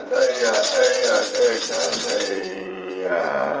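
Navajo medicine man's healing chant, a man's voice holding long gliding notes, with a gourd rattle shaken quickly and evenly for about the first two and a half seconds. The chant stops just before the end.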